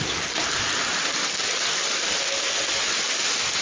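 A mass of large ants swarming over a crumpled plastic bag, their feet on the plastic making a steady, dense crackle of tiny ticks.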